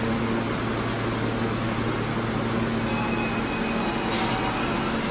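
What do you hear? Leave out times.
Subway station ambience: a steady low mechanical hum.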